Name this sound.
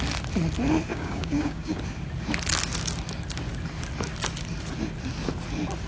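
crinkle toy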